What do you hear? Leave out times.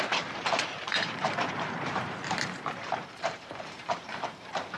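Horse-drawn cab moving off over cobblestones: hooves clip-clopping at a brisk, even pace, fading steadily as it goes.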